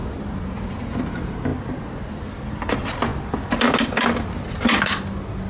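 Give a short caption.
Plastic bottles half full of diesel being unhooked from injector return hoses and set down: a few light clicks.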